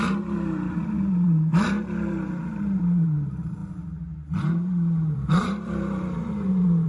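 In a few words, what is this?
car exhaust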